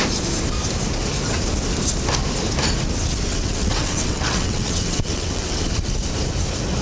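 Railway passenger coaches rolling past with a steady low rumble. Their wheels click sharply over rail joints and points, about twice a second, unevenly spaced.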